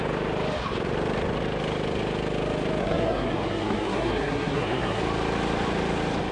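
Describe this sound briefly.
Go-kart at racing speed, heard from on board: the motor runs hard and rises in pitch on each straight, and the tyres scrub and squeal through the tight corners.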